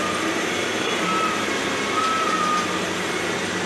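Steady mechanical background noise, a constant hiss and hum, with a faint brief thin tone twice.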